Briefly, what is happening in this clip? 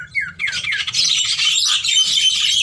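Many Javan mynas calling at once: a dense, continuous chorus of harsh chatter and squawks.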